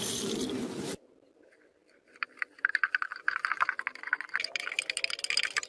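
White granules poured from a plastic bag into a steel bucket of water, a brief hiss. After a short pause, a flat stick stirs the mix, with fast scraping and clicking of stick and undissolved granules against the steel bucket.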